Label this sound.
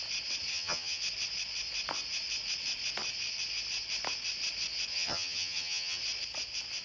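cricket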